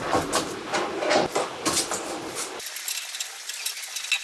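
Light knocks, taps and scrapes of thin sheet-metal bike-box panels being handled and moved. About three seconds in it goes much quieter, then one sharp click near the end.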